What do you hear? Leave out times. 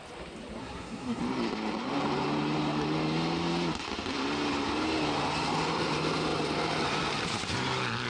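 Rally car engines at full throttle, revving up hard through quick gear changes and lifting off, one car after another as they pass.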